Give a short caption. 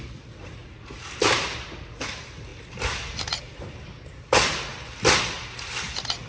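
Drill team's rifle manual: about a dozen sharp slaps and cracks of hands and rifles striking in unison, irregularly spaced.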